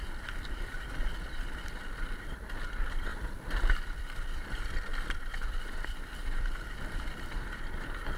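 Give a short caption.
Mountain bike riding fast down a dirt woodland trail: wind buffeting the microphone with a low rumble, over a steady rushing rattle of tyres and bike, with occasional sharp knocks from bumps.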